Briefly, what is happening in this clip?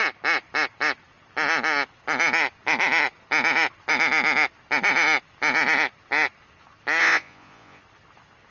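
Loud, close hen-mallard-style quacking.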